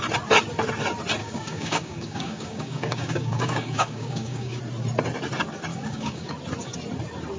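Eating sounds: fingers scraping and picking rice off a plastic plate, with chewing and scattered mouth and finger clicks. A low steady hum runs underneath.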